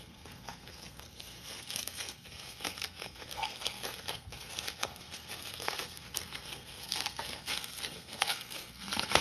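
Bubble wrap and plastic packaging crinkling and crackling as it is handled and pulled open, in many quick irregular crackles, the loudest near the end.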